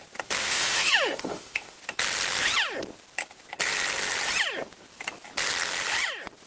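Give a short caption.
Large air-powered impact wrench hammering off the lug nuts of a truck trailer wheel in more than a dozen short bursts.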